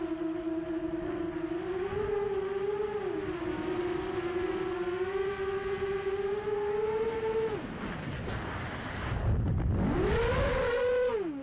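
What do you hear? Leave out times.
Brushless motors and propellers of a ZMR250 racing quadcopter with BE1806 motors, heard from the onboard camera: a steady whine whose pitch rises and falls with the throttle.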